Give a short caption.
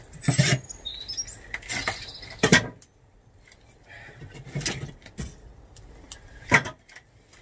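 Scattered sharp cracks and knocks of wood.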